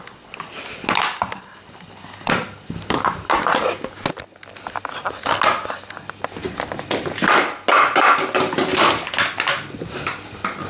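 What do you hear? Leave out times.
A small dog chewing and biting an empty plastic PET bottle.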